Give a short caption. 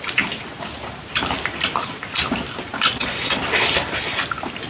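Close-up eating sounds of rice and dal eaten by hand: chewing with many short, wet mouth clicks, and fingers squishing and mixing the rice on a steel plate.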